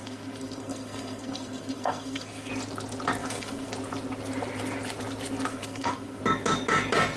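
Wooden spoon stirring a simmering sauce in a stainless steel saucepan, the liquid bubbling softly. The spoon knocks against the pan now and then, with a quick run of louder knocks in the second half.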